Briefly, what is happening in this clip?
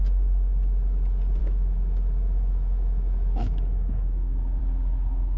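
Cabin sound of a 2002 Chevrolet Corvette C5 being driven.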